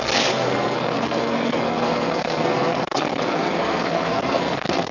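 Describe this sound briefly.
Karosa B 732 city bus's diesel engine pulling hard uphill, heard from inside the bus: its pitch climbs slowly and steadily.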